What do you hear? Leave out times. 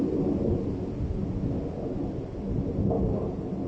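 Wind rumbling on the microphone.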